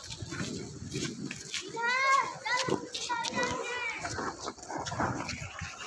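Background voices on the platform, with a high, wavering call about two seconds in and knocks and rustling from a phone being handled.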